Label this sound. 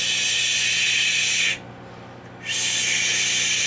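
human voice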